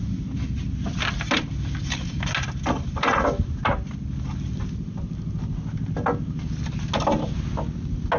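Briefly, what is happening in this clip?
Wooden sticker strips being laid down onto a stack of sawn lumber boards: a series of about seven separate wooden knocks and clacks.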